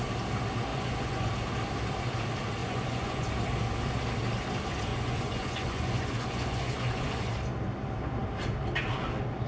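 A steady low mechanical drone with a hiss over it. The high part of the hiss drops away about eight seconds in, and a few short clicks follow near the end.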